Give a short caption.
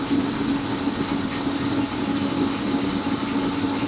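Six-colour flexographic printing machine running at speed, film web travelling over its rollers.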